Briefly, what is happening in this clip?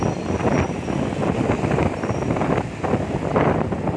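Wind buffeting the microphone on a moving motorbike, over the motorbike's engine and the surrounding road traffic, with gusty rises and dips in the noise.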